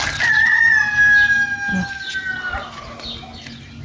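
A sharp snap, then a rooster crowing: one long held call that drops away after about two and a half seconds.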